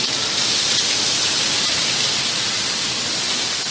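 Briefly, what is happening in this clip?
Steady rushing hiss of a curtain of water pouring off a rock overhang, heard from just behind the falling water.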